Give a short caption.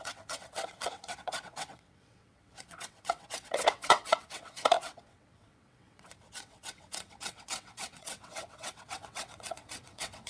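A green lemon rubbed hard against the fine side of a manual box grater, grating off the peel: fast rasping strokes in several runs with short pauses between.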